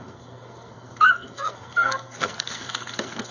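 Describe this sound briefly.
Pekingese puppies shuffling about on spread newspaper, crinkling and rustling it in bursts.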